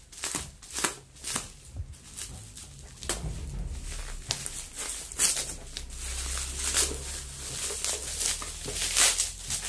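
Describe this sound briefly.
Plastic bubble-wrap packaging crinkling and crackling as it is cut open with a small blade and pulled apart.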